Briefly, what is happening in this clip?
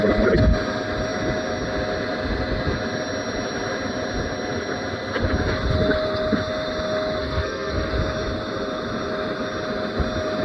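Bee vacuum running steadily, its clear hose sucking honey bees off the wood panel and the comb, with a faint tone that comes and goes over the hum.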